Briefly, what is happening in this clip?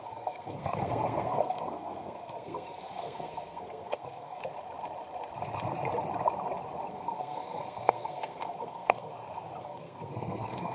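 Underwater sound picked up through a camera housing.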